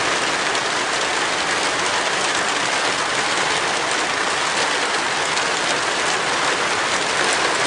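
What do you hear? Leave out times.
Heavy tropical rain falling in a steady, even downpour, with no breaks or let-up.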